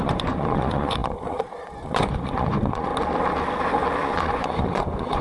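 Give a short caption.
Mountain bike riding over dirt jumps, heard from the rider's camera: wind buffeting the microphone and tyres rumbling on dirt, with sharp knocks and rattles from the bike.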